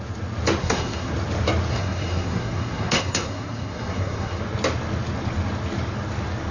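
A utensil stirring chunks of beef, carrot and potato in a stainless-steel pot, clinking sharply against the metal about six times, over a steady low hum.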